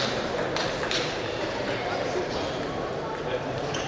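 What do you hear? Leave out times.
Celluloid table tennis balls clicking sharply against bats and tables in quick rallies, over a constant background murmur of voices.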